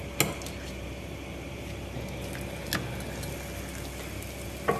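Chicken breasts sizzling gently in hot oil in a skillet, with a few sharp clicks of a metal fork against the pan as the pieces are laid in: about half a second in, about three seconds in, and near the end.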